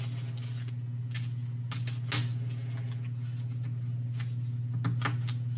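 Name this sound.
spudger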